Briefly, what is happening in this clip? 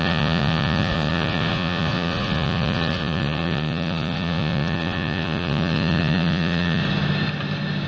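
John Deere 8360RT tracked tractor's six-cylinder diesel running steadily under heavy load as it pulls an eight-furrow plough through heavy soil, with a continuous mechanical whine and hiss from the tracks and drivetrain.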